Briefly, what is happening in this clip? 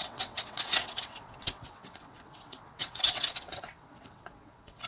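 Irregular light clicks and small knocks of a Mini Tonka toy truck's metal chassis, wheels and parts being handled and pressed together during reassembly.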